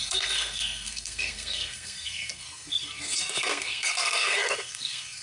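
Rice vadas deep-frying in hot oil, sizzling steadily, with a metal spoon scraping and clinking against the pan; the scraping and clinks get louder in the second half.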